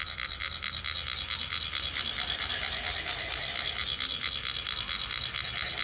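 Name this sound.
chak-pur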